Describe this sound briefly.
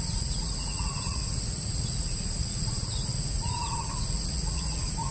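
Steady high-pitched drone of insects.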